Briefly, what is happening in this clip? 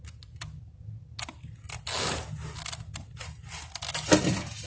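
Handling noise around a plastic egg tub.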